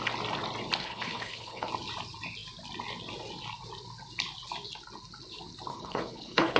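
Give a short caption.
Mutton korma gravy bubbling in a pan as it simmers and cooks down.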